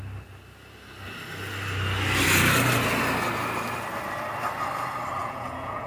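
A motor vehicle going by, its noise swelling to a peak about two and a half seconds in and then fading, over a steady low hum.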